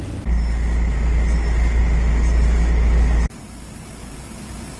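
Laser cutter's fans running: a loud low hum with a faint steady whine starts about half a second in, then breaks off abruptly about three and a half seconds in, leaving a quieter steady hiss as the head works over the sheet.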